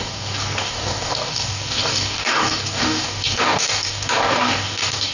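Whole spices sizzling in hot ghee and oil in an aluminium pressure cooker. From about two and a half seconds in, a spatula scrapes and stirs them against the pan several times.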